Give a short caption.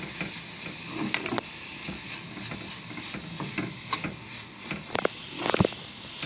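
Sliced onions coated in spice powders sizzling in oil in a kadai while being stirred.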